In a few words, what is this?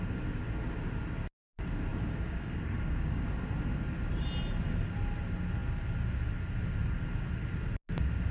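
background noise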